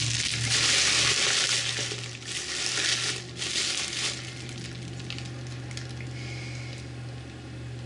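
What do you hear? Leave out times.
Clear plastic wrap crinkling and crackling in the hands as a webcam is unwrapped, after some rustling of the cardboard box.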